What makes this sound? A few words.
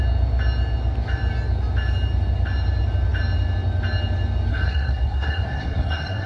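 train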